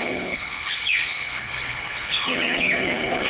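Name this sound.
kitten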